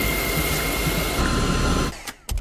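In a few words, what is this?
vacuum cleaner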